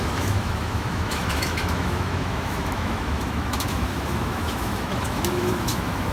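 Steady low rumble of outdoor urban background noise, with a few faint light clicks.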